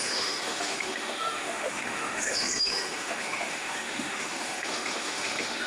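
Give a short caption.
Running water, a steady stream-like rush.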